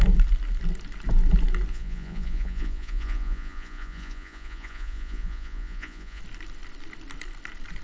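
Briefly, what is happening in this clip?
Underwater sound from a camera mounted on a speargun.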